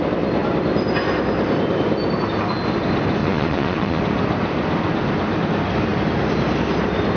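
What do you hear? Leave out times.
Long-reach demolition excavator working: diesel engine running under load while its demolition tool crunches and grinds concrete rubble, with occasional short metal squeals.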